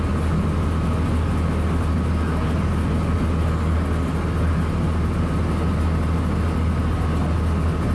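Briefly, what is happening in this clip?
2002 Blue Bird CS transit bus under way, heard from inside the cabin: its Cummins ISC inline-six diesel runs with a steady low drone through the Allison B400R automatic transmission.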